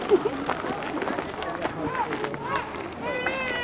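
Several people's voices chattering at once, with footsteps crunching on a dirt path as a group walks. Near the end a high-pitched, wavering call, like a child shouting or singing out, rises above the talk.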